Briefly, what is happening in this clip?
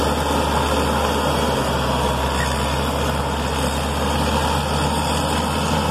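Caterpillar 120K motor grader's diesel engine running steadily under load while its blade cuts the roadside bank, a constant low hum.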